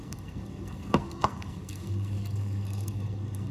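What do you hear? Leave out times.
A fork stirring thick, wet flour batter in a glass bowl, with wet squishing and light scraping.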